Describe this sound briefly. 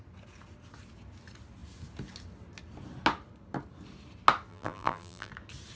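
Cardstock being folded on a score line and creased with a bone folder: soft paper rustling and rubbing with a few sharp clicks and taps.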